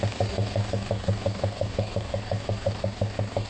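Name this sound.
diesel engine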